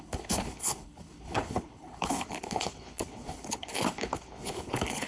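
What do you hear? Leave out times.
Cardboard and clear plastic blister packaging of a toy car multipack being picked at and torn open by hand: irregular scrapes, crinkles and sharp clicks.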